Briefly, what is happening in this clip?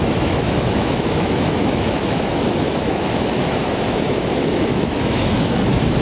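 Steady, loud wind rushing and buffeting over the microphone of a camera mounted on a hang glider's wing in flight.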